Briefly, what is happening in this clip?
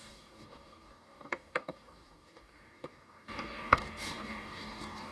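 Plastic hard-shell laptop case being pressed and snapped onto a MacBook Pro.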